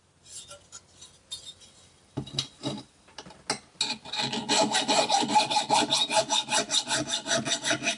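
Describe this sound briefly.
A needle file rasping back and forth on the die-cast metal trailer of a Dinky Toys car transporter, smoothing the edges of its side openings.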